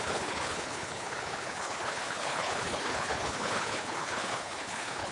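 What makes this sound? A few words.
ocean waves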